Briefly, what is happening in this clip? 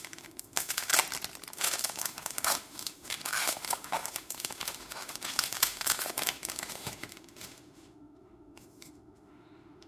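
Trading cards handled with a few light clicks.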